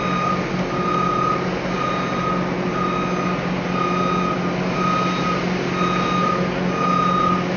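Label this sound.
backup alarm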